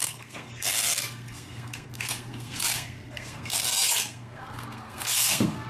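Clear adhesive tape being pulled off its roll in short, jerky rips, about six pulls a second or so apart.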